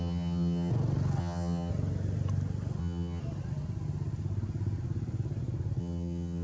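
A motor engine running steadily, swelling slightly about a second in, with a brief high-pitched chirp near the start.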